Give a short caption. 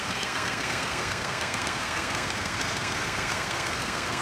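Engines of vintage Ford and Fordson tractors running at low speed as a line of tractors drives slowly past.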